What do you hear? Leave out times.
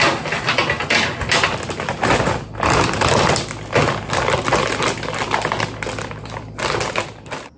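Brittle dehydrated vegetable pieces clicking and clattering as they are handled off the drying trays and dropped into a plastic zip-top bag.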